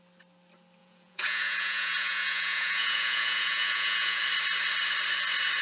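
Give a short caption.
Small metal lathe turning a steel rod.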